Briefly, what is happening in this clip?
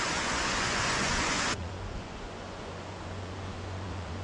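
Sea surf washing over the rocks, a steady hiss.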